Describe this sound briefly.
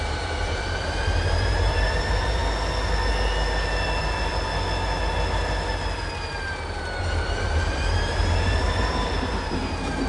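CSX diesel-electric locomotives running as they roll slowly past.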